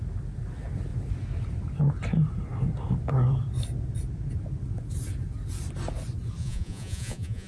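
Soft swishing and scratching of a Chinese painting brush stroking across xuan paper, a run of short strokes in the second half, over a steady low room hum.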